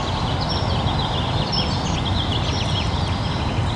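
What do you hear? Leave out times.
Outdoor ambience: many small birds chirping over a steady low background noise.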